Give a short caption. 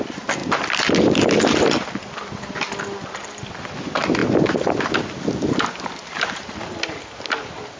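Footsteps and handling noise from a camera carried by someone walking, with indistinct men's voices coming and going.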